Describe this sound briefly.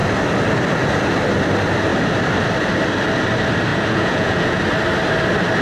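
JR East E956 ALFA-X Shinkansen test train pulling out of the station.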